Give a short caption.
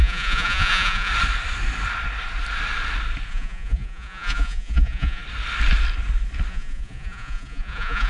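Skis hissing through deep powder snow in repeated surges, one with each turn, over a constant low wind rumble on a helmet-mounted camera's microphone.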